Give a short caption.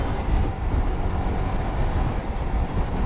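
Wind buffeting the microphone and a Yamaha sport motorcycle's engine running at highway speed while accelerating.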